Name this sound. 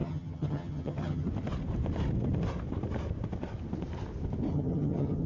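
horse hooves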